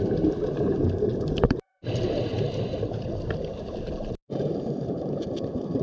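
Muffled underwater ambience picked up by a camera in its housing: a dense, steady low rumble. It cuts out twice, briefly, about one and a half seconds in and again midway.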